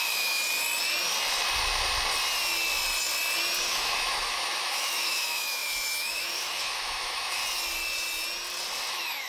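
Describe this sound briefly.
Metabo KGS 18 LTX 216 cordless sliding mitre saw with a brushed 18 V motor spinning up and cutting into timber, making a shallow trenching cut with the depth stop set. The motor's whine sags in pitch several times as the blade is pushed through the wood.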